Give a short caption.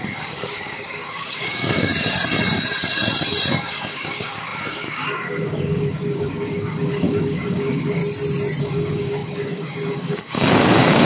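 Sawmill band saw cutting lengthwise through a rubberwood log, loud and harsh while the blade is in the wood.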